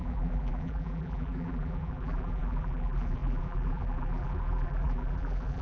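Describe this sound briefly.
Steady outdoor background: a low, fluttering rumble with a light hiss over it, and no distinct events.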